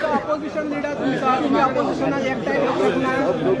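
Several men talking over one another at once: an argument in crosstalk, no single voice clear.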